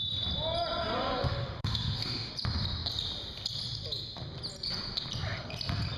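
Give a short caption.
A basketball bouncing on a hardwood gym floor during full-court play, with players' voices calling out, all echoing in a large gym.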